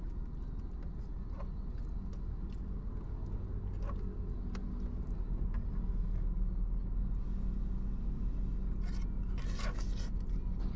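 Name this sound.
car engine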